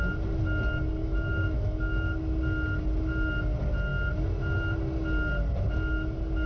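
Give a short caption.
Log loader's diesel engine running steadily, its note dipping briefly a few times.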